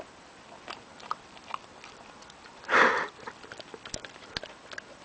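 Small dog sniffing at a piece of raw meat held to its nose, with faint clicks, and one short, loud sniff about three seconds in.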